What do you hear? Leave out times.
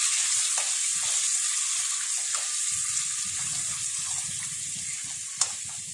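Boiled eggs sizzling steadily as they fry in ghee in a pan, with two sharp clicks as the eggs are turned over by hand against the pan.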